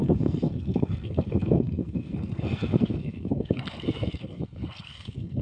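Wind buffeting the microphone in an uneven low rumble, over water sloshing around a person's legs as he wades through a shallow muddy pond.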